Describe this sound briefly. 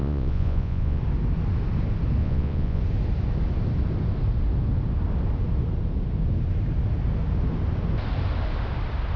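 Strong wind buffeting the microphone with a heavy low rumble, over the steady hiss of surf washing on the beach.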